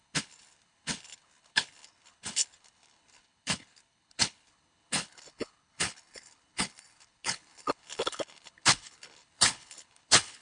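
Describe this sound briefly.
A hand hoe chopping into grass-covered soil, as ground is cleared for tilling.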